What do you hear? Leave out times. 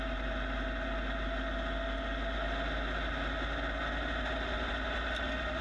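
Pro Truck race truck's engine running continuously as it laps a short oval, heard from inside the cockpit with road and wind noise. The note holds fairly steady.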